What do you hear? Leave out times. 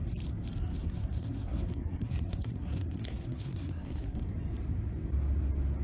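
A small dog chewing and worrying a plush toy.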